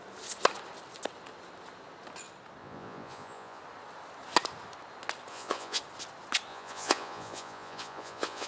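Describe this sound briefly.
Tennis rally on an outdoor hard court.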